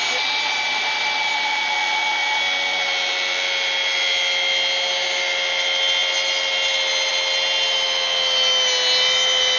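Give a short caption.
Makita HS004G 40V brushless cordless circular saw with a 190 mm blade cutting timber.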